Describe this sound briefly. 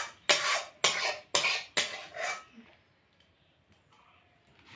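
Metal spatula scraping the inside of a metal kadai and knocking against a steel bowl while cooked curry is scraped out.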